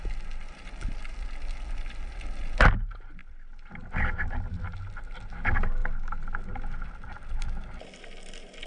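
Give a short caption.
Underwater sound picked up through an action camera's housing: water moving and gurgling.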